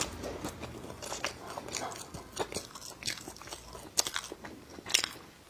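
Close-miked chewing and crunching of crisp sour-spicy pickled ginger slices, with a few sharper crunches in the second half.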